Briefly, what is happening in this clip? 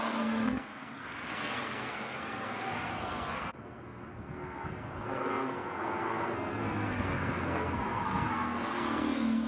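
Sports cars driving past one after another through a track corner, their engines braking down and accelerating back up so the pitch falls and rises.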